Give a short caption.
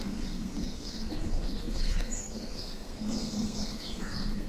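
Small birds chirping and singing, with a steady low rumble underneath and a few faint clicks.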